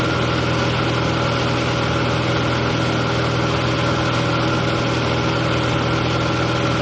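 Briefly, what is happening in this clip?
Light airplane's piston engine and propeller running steadily in cruise, heard from inside the cabin as a loud, even drone with a strong low hum.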